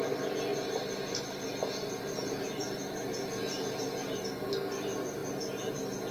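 Cricket chirping steadily, a high pulse about five times a second, over a steady low background hum.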